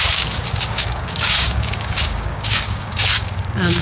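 Footsteps of a person walking, a step about every half-second to second, over a steady low rumble.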